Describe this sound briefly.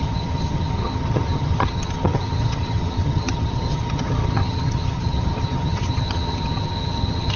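Dry cornstarch clumps crumbled and crushed by hand.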